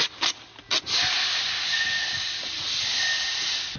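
A few short hissing puffs, then a steady hiss lasting about three seconds that stops suddenly.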